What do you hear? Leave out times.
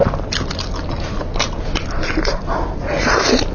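Close-miked eating of braised pig trotters: biting and gnawing the skin and meat, with chewing and a steady run of irregular sticky clicks and smacks.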